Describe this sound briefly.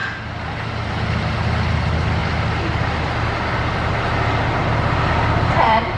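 Bird calls.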